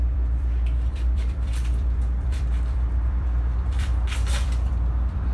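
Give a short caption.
Steady low hum with a few faint, short clicks and light rustles scattered through.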